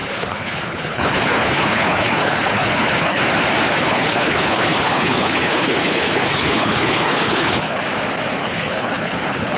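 River rapids rushing over rocks: a steady, loud wash of water noise that gets suddenly louder about a second in and drops back down about seven and a half seconds in.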